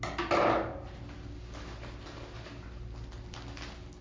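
A pair of scissors set down on a tabletop: a short clatter about half a second in, the loudest sound here, followed by faint rustling of a plastic sand bag being handled.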